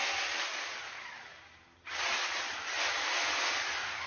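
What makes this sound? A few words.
noise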